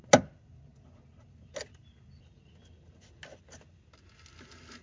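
Small metal clicks and a light scrape as needle-nose pliers work a wire spring clip off the heater's hot/cold air control cable. One sharp click a little under half a second in, a smaller one about one and a half seconds in, then a few faint ticks and a brief scrape.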